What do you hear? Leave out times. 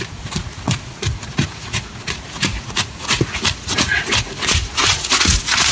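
Hoofbeats of a Nez Perce horse moving around a dirt arena.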